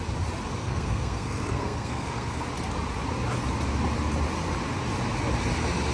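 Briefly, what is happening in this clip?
Wind buffeting the camera microphone.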